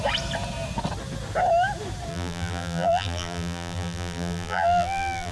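Infant long-tailed macaque giving a series of about five short whimpering calls, some arching coos and some sharp rising squeaks, about one every second or so.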